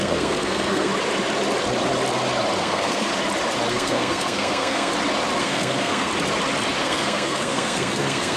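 Ride-on miniature railway train hauled by a Class 73 miniature locomotive, running steadily along the track: a continuous rumble and rattle of wheels on rail with a low hum underneath.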